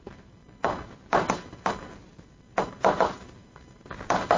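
A pen tip tapping and knocking against an interactive touchscreen board as words are written: a series of short, irregular clicks in small clusters.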